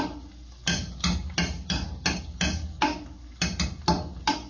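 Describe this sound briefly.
Wooden spoon stirring food in a stainless steel pot, scraping and knocking against the pot in quick irregular clusters with brief pauses, over a low sizzle of frying.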